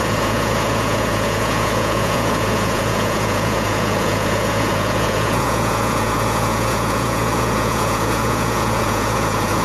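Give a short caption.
Fiat 640 tractor's four-cylinder diesel engine running steadily under load, driving a wheat thresher through its PTO. The thresher whirs along with it, with a steady low hum.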